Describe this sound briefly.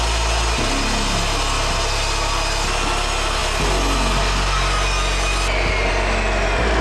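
DeWalt jobsite table saw resawing old 2x6 boards on edge: the blade runs steadily through the wood, with the tone shifting abruptly a few times from one cut to the next.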